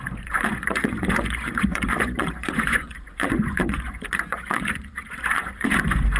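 Sea water splashing and slapping against a stand-up paddleboard in small waves, with many sharp knocks and wind rumbling on the microphone. It starts abruptly just after the beginning.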